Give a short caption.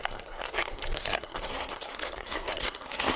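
Plastic zip-lock bag crinkling and rustling in the hands as it is squeezed and worked with bannock dough mix inside, in a steady run of crackles.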